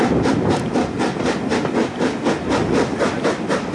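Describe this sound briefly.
Steam locomotive hauling carriages, heard from a carriage window.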